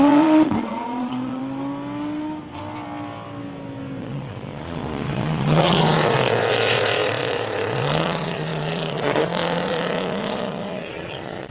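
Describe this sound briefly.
Supercar engines revving hard as cars accelerate away one after another, each a rising engine note broken off by quick upshifts.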